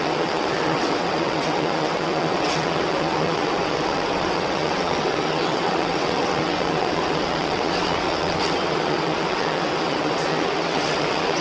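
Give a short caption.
Waste segregation machine with an inclined cleated conveyor belt running: a loud, steady mechanical din with an even hum underneath.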